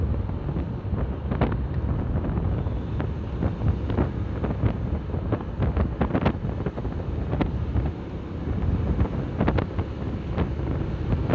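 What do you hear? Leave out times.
Wind buffeting the microphone and road noise from a motorcycle ridden on a wet road, with a low steady rumble underneath.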